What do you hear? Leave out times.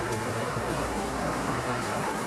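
Steady background rumble and hiss, about as loud as the speech around it.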